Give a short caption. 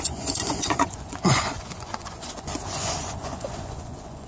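Scattered metallic clinks and knocks of hand tools and engine parts being handled, in irregular clusters with quieter stretches between.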